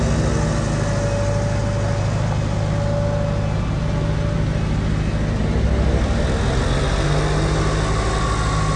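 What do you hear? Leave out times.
Farm tractor diesel engines, a Massey Ferguson 291 and a Case IH 75JXM, running steadily under load while towing earth-moving drag scrapers through soil.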